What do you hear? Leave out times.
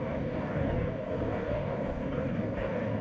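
Large motor yacht's engines and machinery running as it moves slowly past at close range.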